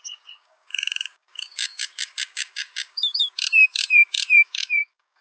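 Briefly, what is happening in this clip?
Common myna singing: a varied string of short whistled slurs mixed with fast clicking rattles and dense chattering bursts, broken by short pauses between phrases.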